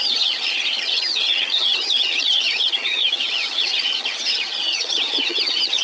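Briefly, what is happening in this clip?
A continuous chorus of small songbirds: many quick, high chirps and trills overlapping without a break.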